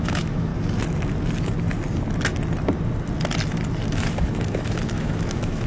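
Blocks of dyed gym chalk being crushed and crumbled between bare hands: irregular sharp crunches and crackles over a steady low rumble.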